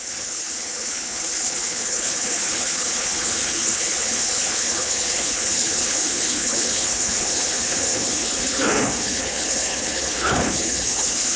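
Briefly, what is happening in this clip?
Steam locomotive pulling away: a loud steady hiss of steam from the open cylinder drain cocks.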